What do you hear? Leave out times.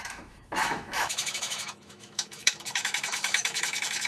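Ratchet wrench clicking in quick runs as 10 mm bolts are backed out, with a few sharp knocks and clanks of metal tools first.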